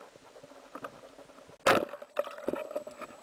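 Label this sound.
speargun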